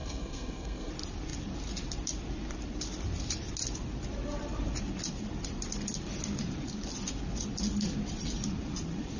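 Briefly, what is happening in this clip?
Light, scattered clicks, taps and scrapes of a small knife and fingertips on a glass cutting board as green chillies are slit open and their seeds scraped out.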